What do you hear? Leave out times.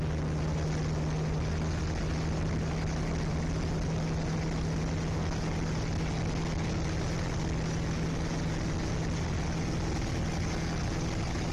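Light aircraft's piston engine and propeller running at a steady loud drone in flight.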